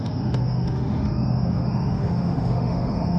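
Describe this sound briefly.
Steady high-pitched drone of insects.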